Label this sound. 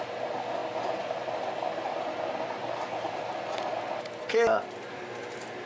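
frying egg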